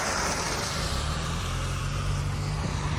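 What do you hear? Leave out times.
A car driving by on wet pavement.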